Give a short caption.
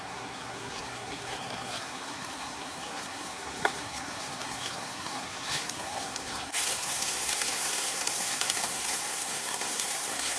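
Potato chunks frying in oil in a non-stick pan: a steady sizzle over a steady hum from the induction cooktop, with a few sharp taps.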